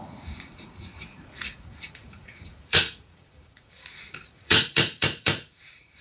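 Finger taps on the front panel of a Philips reel-to-reel tape recorder: one sharp tap, then four quick taps about a quarter-second apart, over faint rubbing and handling noise.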